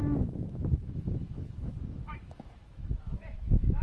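Players on a football pitch shouting short calls to each other, some distant, with a low, gusting rumble of wind on the microphone.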